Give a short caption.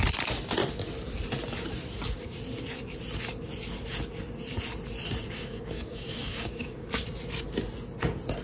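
Baseball card pack wrappers being torn open and crinkled in three loud bursts.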